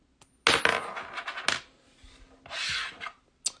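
A coin is flipped and lands on a hard tabletop about half a second in, bouncing and rattling for about a second before it settles. A short scrape follows near three seconds, and a sharp click comes near the end.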